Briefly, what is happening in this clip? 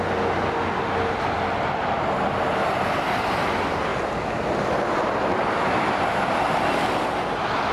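Steady motorway traffic noise: the tyres and engines of cars and lorries passing on the carriageway below, an even continuous hiss that swells and dips slightly as vehicles come and go.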